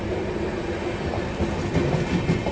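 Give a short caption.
Jan Shatabdi Express train with LHB coaches running on the track, a steady rumble of wheels on the rails.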